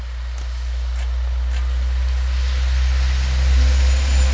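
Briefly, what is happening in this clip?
Diesel log truck pulling an empty log trailer drives up and past.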